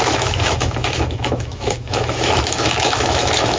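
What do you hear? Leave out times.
Wrapping paper crinkling and rustling in a quick, irregular run of small crackles as it is folded around a gift box.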